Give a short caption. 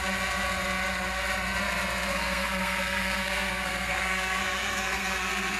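Multirotor drone's propellers and motors buzzing steadily as it hovers, a layered whine whose pitch wavers slightly as the motors adjust.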